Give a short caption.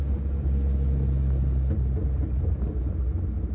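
Chevrolet S10 pickup's four-cylinder engine running steadily as the truck drives, with low road noise beneath it.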